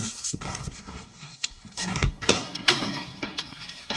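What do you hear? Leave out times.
Cattle right at the microphone: a calf noses at the camera, making irregular knocks and rubbing, with the animals' breathing and hooves in wet mud.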